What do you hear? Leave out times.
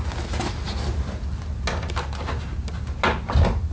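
Irregular clicks and knocks of a Honda PCX 125's stiff plastic body cowl being handled and fitted, with a screwdriver working at its plastic clips.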